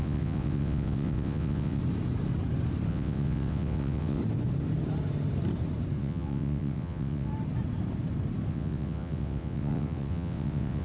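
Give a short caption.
A procession of motorcycles riding slowly past, a continuous mixed rumble of many engines.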